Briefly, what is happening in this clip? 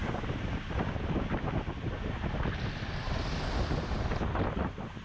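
Wind buffeting the microphone and water rushing past the hull of a 21 ft center-console boat running at speed, with the low steady drone of its 150 outboard underneath and scattered knocks as the hull meets the chop.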